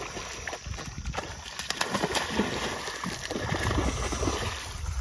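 Hooked fish thrashing and splashing at the water's surface while held on a bent fishing rod: an irregular, crackling slosh of water, heavier from about two seconds in.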